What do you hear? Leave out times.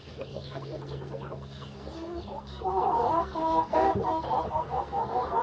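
Farmyard chickens clucking and cackling.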